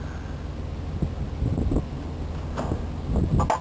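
Hand-held pump oil can squirting oil around the filter bases of a remote oil filter kit: a few faint clicks and handling knocks over a steady low background noise, with one sharper click near the end.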